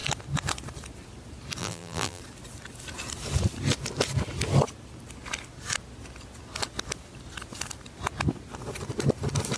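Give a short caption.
Lego Technic plastic parts being handled and pressed together: irregular clicks and snaps of pins and panels.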